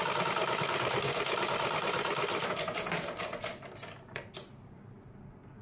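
USHA sewing machine stitching with a fast, even mechanical clatter that slows, fades and stops about three and a half seconds in. A few sharp snips of scissors follow, cutting the thread.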